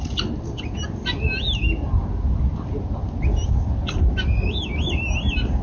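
A small songbird singing quick, warbling phrases, one short phrase about one and a half seconds in and a longer one from about four seconds to five and a half, with scattered short chirps between, over a low rumble.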